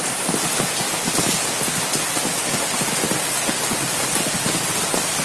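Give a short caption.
Steady rain falling, with many small drop ticks striking an umbrella held overhead.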